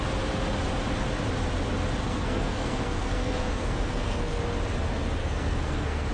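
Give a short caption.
Truck's diesel engine running hard as it climbs a hill road, heard from inside the cab, with a steady whine over the engine noise.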